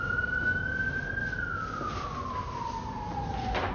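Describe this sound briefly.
Emergency vehicle siren wailing.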